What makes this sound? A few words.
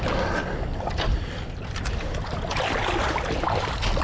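wind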